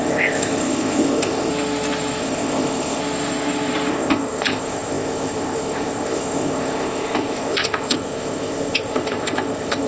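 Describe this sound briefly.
Scattered metallic clicks and knocks of hand tools, such as a wrench, against the metal parts of a refrigerator's compressor compartment, over a steady mechanical hum.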